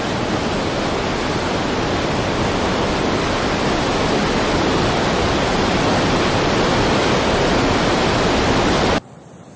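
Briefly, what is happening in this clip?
Floodwater rushing in a torrent through a street: a steady, loud rush of water.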